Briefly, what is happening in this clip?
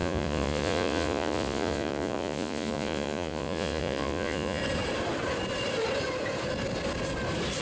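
A train's railroad cars rolling past close by: a steady rumble of steel wheels on rail with scattered clicks over the rail joints.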